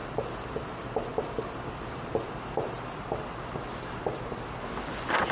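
Dry-erase marker writing on a whiteboard: faint, irregular short squeaks and taps as the strokes of each letter are drawn. A brief louder noise comes near the end.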